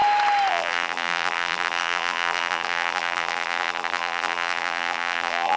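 Large audience applauding steadily, with one long high call from someone in the crowd at the start and again near the end.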